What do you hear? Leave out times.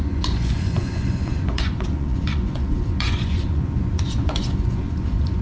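Spatula stirring a wet egg-and-herb frittata mixture in a mixing bowl, with irregular scrapes and light knocks against the bowl, over a steady low hum.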